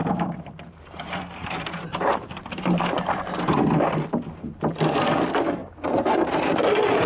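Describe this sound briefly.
Wooden blocks and board being shifted and slid under a boat hull's wooden cradle.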